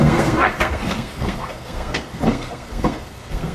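A person getting up from an office chair and walking away: a few soft, irregular knocks and shuffles of the chair and footsteps that fade.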